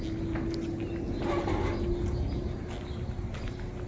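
Slow footsteps on the wooden plank floor of a covered bridge, with birds calling and a steady low hum underneath.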